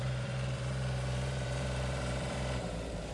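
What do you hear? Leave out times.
Deutz three-cylinder diesel engine of a Gehl 4640 skid steer running.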